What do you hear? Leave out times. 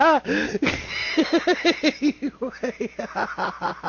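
A man laughing hard in a long fit.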